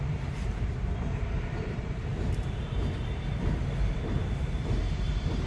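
Refrigeration vacuum pump's electric motor running steadily, a low even drone, while it evacuates the air-conditioning system's refrigerant lines.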